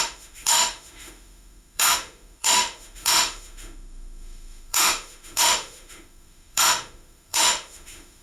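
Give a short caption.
Hammer tapping a driving rod and bearing insertion tool to drive a cam bearing into an International Harvester C-264 engine block: ten sharp metallic strikes in groups of two and three, each with a short ring. The bearing is being driven home until it sits flush.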